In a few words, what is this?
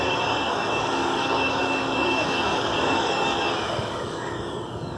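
aircraft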